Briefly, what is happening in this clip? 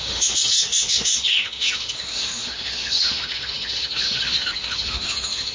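A flock of budgerigars chattering and warbling: a continuous stream of high chirps, with a few louder bursts of rapid chatter.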